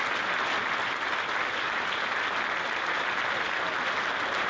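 Audience applauding steadily: many people clapping at the end of a speech.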